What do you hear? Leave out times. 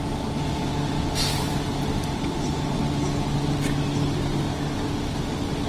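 E4 series Shinkansen standing at the platform, its onboard equipment giving a steady hum with several low, even tones.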